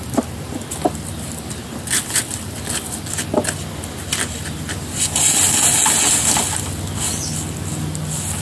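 Broody hen shuffling and ruffling her feathers in the dirt: a few short sharp clicks, then a flurry of rustling about halfway through, over a steady low hum.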